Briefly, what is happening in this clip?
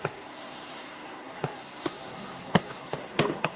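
A series of short sharp knocks and thuds from a football being played with on stone patio paving, kicked and bouncing, with flip-flop footsteps, over a steady background hiss.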